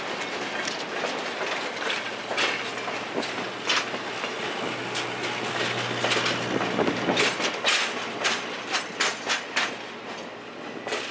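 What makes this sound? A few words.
train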